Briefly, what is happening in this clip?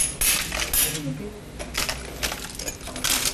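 Metal spoon knocking and scraping on a hard, oven-baked salt crust over a fish, cracking it open.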